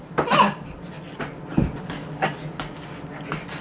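A brief high vocal cry from a person just after the start, then a handful of scattered thuds and slaps from a child's punches and kicks landing during play sparring, the loudest a low thump just under two seconds in.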